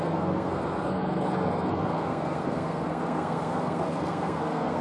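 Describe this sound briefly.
A steady engine drone with a constant low hum over a rumbling background.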